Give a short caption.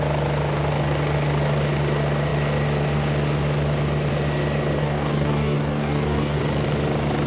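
Medical helicopter's turbine engines and rotor running steadily on the ground.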